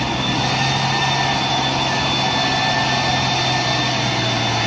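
Diesel engine of a Mitsubishi Fuso tanker truck running steadily as the truck crawls through deep mud, with a thin steady whine above the engine note.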